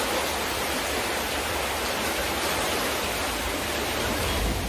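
Floodwater rushing and churning through a flooded room, a steady rush.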